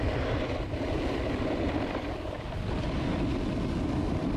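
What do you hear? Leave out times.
Snowboard sliding and carving down hard-packed groomed snow: a continuous rough scraping of the board on the snow, with wind buffeting the microphone.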